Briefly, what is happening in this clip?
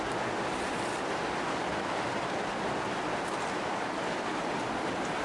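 Sea surf washing steadily on a rocky shore: a constant rushing noise, with a few faint ticks over it.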